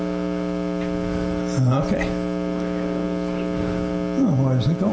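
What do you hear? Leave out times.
Steady electrical mains hum, a loud buzz made of several fixed tones that do not change. A few faint, brief sounds come through it now and then.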